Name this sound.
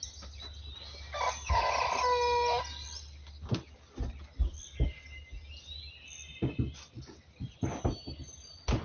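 rooster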